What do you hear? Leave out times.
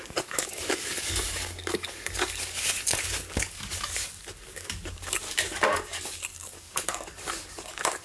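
Close-miked eating sounds: chewing a fried chicken sandwich and fried chicken, with paper food wrappers and a cardboard box crinkling and rustling as they are handled.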